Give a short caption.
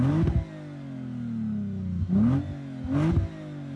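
Lexus RC350's 3.5-litre V6 with a Greddy aftermarket exhaust, revved while parked.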